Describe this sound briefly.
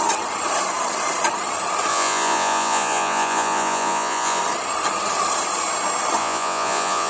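Parkside PDM 600 wood lathe running while a hand-held turning chisel cuts a spinning wooden spindle.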